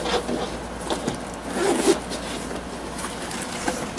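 A zipper being pulled on a padded binocular case, in short scratchy strokes over the first two seconds, with the fabric rustling as the case is handled.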